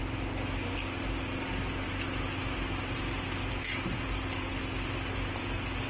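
Steady mechanical hum with a few constant low tones, with one short sharp clink about three and a half seconds in.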